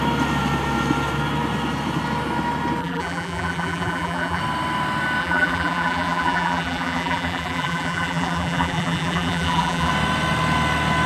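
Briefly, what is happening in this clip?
Kubota M6040 tractor's diesel engine running under load as it drives a rotary tiller through wet paddy mud.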